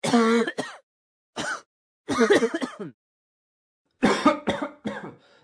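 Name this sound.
cough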